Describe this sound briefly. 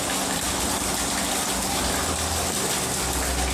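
Steady rush of water at a fish pond.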